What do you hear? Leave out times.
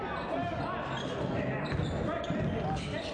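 Basketball game in a gymnasium: the ball bouncing on the hardwood court under steady talk and shouts from spectators and players, all echoing in the hall.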